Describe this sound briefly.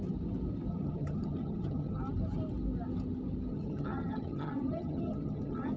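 Jet airliner cabin noise heard from a window seat: a steady deep engine drone with a droning hum, and people talking faintly in the cabin.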